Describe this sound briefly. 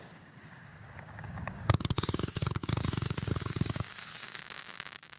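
Consumer aerial fireworks going off.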